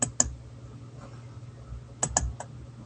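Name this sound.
computer click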